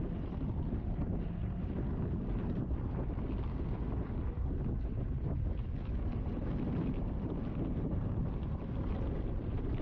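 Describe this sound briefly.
Steady low rumble of wind buffeting the microphone while riding an electric ATV, with no engine note.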